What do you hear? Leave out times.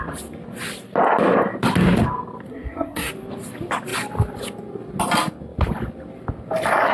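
Knocks, scrapes and handling noise from a metal baking pan of sponge cake being carried and set down on the kitchen countertop.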